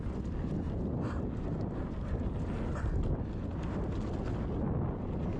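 Wind rushing over the microphone as a mountain bike rattles down a dirt trail at speed, with a few brief sharp clacks from the bike.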